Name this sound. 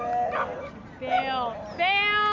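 dog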